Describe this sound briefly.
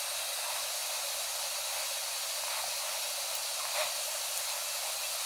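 A steady, even hiss with no low end.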